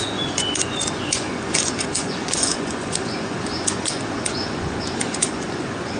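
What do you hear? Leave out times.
Lock pick and tension wrench working inside a padlock's keyway: irregular small metallic clicks and ticks as the pick lifts and sets the pins. Underneath runs a steady low hum.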